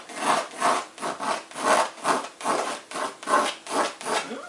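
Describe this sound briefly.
Pencil shading on a stretched canvas.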